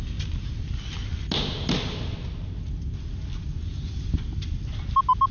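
Two sharp knocks, about half a second apart, over a steady low rumble, then a quick run of five short, high beeps near the end.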